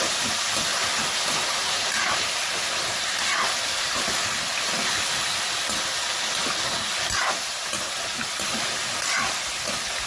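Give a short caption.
Chicken and vegetables sizzling steadily in an aluminium wok.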